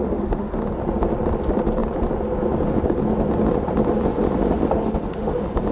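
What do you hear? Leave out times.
Wind buffeting the microphone of a camera on a racing bicycle at speed: a steady, loud rushing rumble mixed with road noise.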